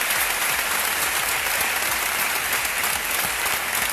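Audience applauding steadily: many hands clapping in a dense, even wash of claps.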